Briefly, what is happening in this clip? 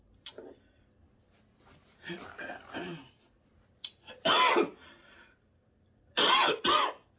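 A woman chewing with small mouth clicks.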